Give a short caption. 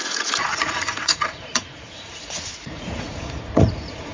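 A glass stirring rod clinking lightly against a glass beaker of dark slurry a few times.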